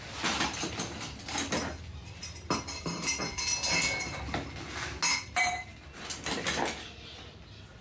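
Someone rummaging through metal parts, with irregular clinks and clattering as pieces knock together and a sharp knock about five seconds in.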